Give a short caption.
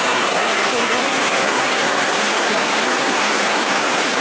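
Small mountain waterfall and stream splashing over rocks.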